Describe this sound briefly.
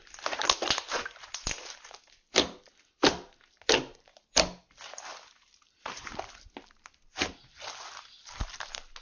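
Hands kneading and folding a large mass of clear slime mixed with red makeup powder and glitter: irregular sticky pops and crackles as it is pressed and stretched.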